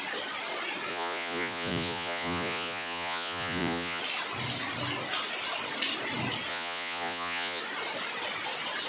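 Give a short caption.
Steady rain falling on standing floodwater: an even hiss with scattered small drop ticks, and a few soft low thumps.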